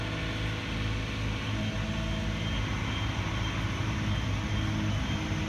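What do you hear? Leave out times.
Construction-site machinery engine running steadily in a low rumble.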